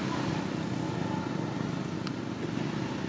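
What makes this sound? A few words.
vehicle engine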